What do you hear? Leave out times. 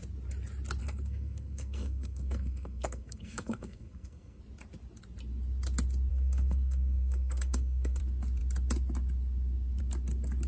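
Typing on a laptop keyboard.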